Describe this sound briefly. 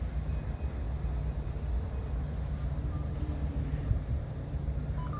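Low steady rumble of a diesel-hauled bilevel passenger train at the platform.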